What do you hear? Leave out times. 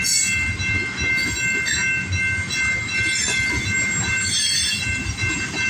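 Freight train of loaded ethanol tank cars rolling through a level crossing: a steady wheel rumble with a high, steady squeal over it and faint regular clacks.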